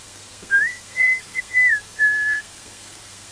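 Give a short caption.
A person whistling a wandering tune, one clear note at a time in short phrases with brief pauses, over a faint steady low hum.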